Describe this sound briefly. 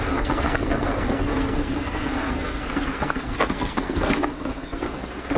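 Mountain bike riding downhill on a dirt trail: wind rushing over the camera microphone and tyres rolling on dirt.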